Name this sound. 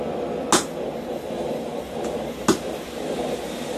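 hammer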